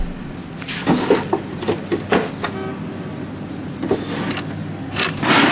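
A handful of small clicks and knocks as objects are handled, then a drawer sliding open, with a sharp click as it starts and another as it stops.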